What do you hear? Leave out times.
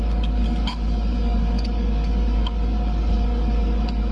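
Tata Hitachi ZAXIS 140 excavator's diesel engine running steadily as the machine works, with scattered sharp clicks and clanks.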